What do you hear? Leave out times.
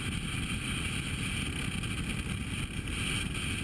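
Harley-Davidson V-twin motorcycle engine running steadily at cruising speed, with wind rushing over the microphone.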